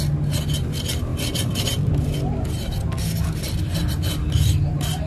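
Roasted cassava being scraped to take off its burnt black layer, in repeated short rasping strokes a few times a second.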